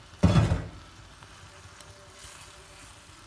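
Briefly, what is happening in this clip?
Spice masala with chopped tomatoes sizzling loudly in hot oil in a frying pan as it is stirred, with scrapes of the spoon against the pan.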